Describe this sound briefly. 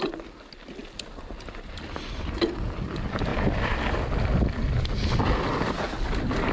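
Mountain bike riding along a trail: rushing wind on the bike-mounted or helmet camera's microphone, with frequent knocks and rattles from the bike over rough ground.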